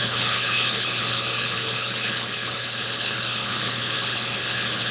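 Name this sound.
table saw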